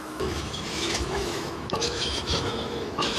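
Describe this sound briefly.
Handling noise from a field recorder in a furry windshield being picked up off its tripod.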